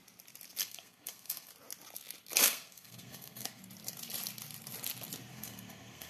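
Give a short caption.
Plastic handling noise from a GAN 356M speed cube and its packaging: crinkling and many light plastic clicks.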